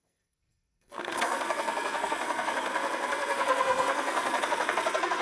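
A pencil sharpener grinding a pencil: a loud, fast, rippling whir that starts about half a second in.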